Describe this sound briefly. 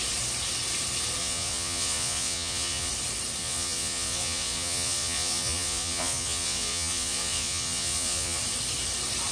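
Food frying in a pan on the stove: a steady sizzle, with a few faint clicks.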